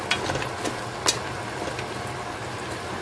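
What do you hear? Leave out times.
Crab and leeks sizzling steadily in a cast-iron pot.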